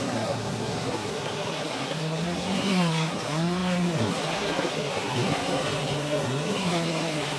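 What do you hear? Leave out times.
Powerboat outboard engines running through rough chop, their note rising and falling as the throttle is worked, over the rush of water and wind on the microphone.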